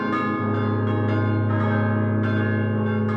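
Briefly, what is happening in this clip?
Full peal of five church bells cast by Prospero Barigozzi in 1928 (C4, A-flat3, E-flat3, C3, A-flat2), hung fixed and rung by hand-swinging the clappers against them.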